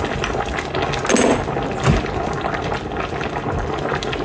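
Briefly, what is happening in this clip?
Beef stew bubbling at a simmer in an enamelled cast-iron pot, a steady low bubbling.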